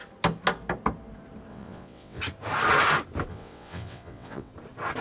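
Knocks and clatter of things being handled at a shelf, several sharp clicks in the first second and a half, then a louder rustling swell about three seconds in.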